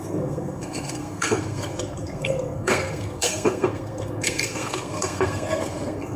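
A metal ladle stirring cooked potato curry in a metal pressure cooker, clinking and scraping against the pot in scattered knocks from about a second in.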